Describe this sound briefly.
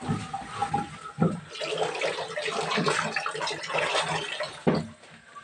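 Tap water running and splashing over a green bamboo tube as it is rinsed and rubbed by hand in a sink, with a couple of knocks of the bamboo against the sink.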